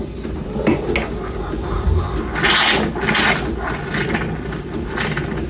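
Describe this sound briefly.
Breville espresso machine running, its vibratory pump giving a steady buzzing hum.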